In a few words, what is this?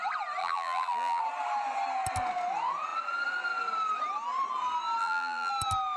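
siren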